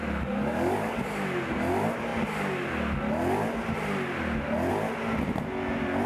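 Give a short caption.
BMW M3 E92's 4.0-litre V8 breathing through an Akrapovič exhaust, revved repeatedly while standing still.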